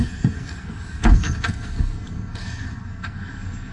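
A few light knocks and one sharp thump about a second in, over a steady low rumble: handling noise as a boat's engine-compartment access hatch is opened and reached into.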